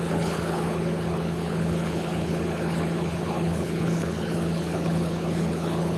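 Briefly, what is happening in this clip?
Electric box fan running with a steady hum and whir.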